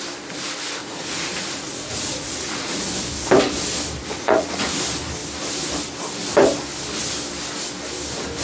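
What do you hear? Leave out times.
A grooming brush rubbing through a small dog's coat in repeated strokes.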